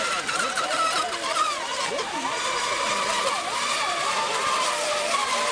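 Several electric Mono 1 racing model boats running at speed together, their motors whining in overlapping tones that rise and fall as they race around the buoys, over a steady hiss.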